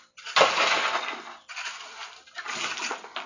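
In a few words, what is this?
shovel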